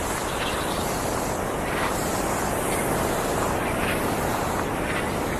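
Steady rushing of surf on a sandy beach, mixed with wind.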